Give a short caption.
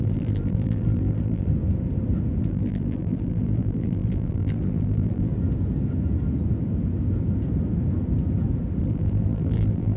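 Airliner cabin noise during the descent: a steady, even roar of the jet engines and airflow heard from a window seat, with a faint steady hum. A few brief clicks sit over it.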